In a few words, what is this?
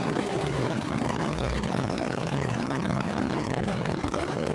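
motorcycle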